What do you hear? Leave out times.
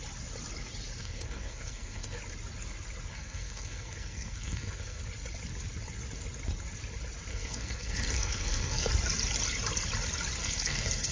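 Small forest stream trickling through a tangle of branches and fallen leaves.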